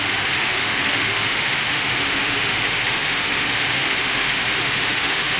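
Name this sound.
room noise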